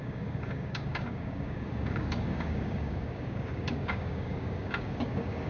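Scattered light clicks and taps, about a dozen at irregular intervals, from hands handling parts under a vehicle, over a steady low hum.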